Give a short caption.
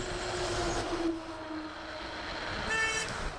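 Road traffic passing by, one vehicle with a falling pitch early on.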